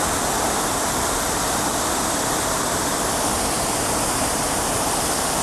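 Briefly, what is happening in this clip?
Revson Fountain's row of water jets splashing down into its basin: a steady rush of falling water.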